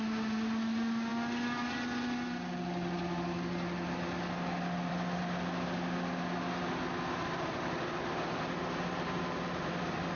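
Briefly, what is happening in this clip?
Deutz-Fahr Gigant 400 forage harvester chopping maize, its engine and chopper drum running under load as a loud, steady drone, mixed with the engine of the tractor pulling the trailer alongside.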